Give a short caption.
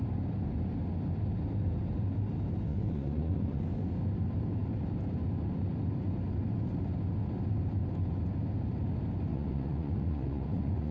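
Steady cabin roar of an Airbus A320neo in its climb after takeoff: its Pratt & Whitney PW1100G geared turbofans and the rush of air along the fuselage, heard from a seat over the wing. The noise is mostly low and even, with a faint steady hum on top.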